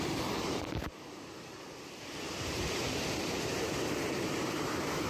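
Small waves breaking and washing up on a sandy beach, a steady rush of surf. A couple of brief knocks come about half a second in, after which the sound drops suddenly and swells back over the next couple of seconds.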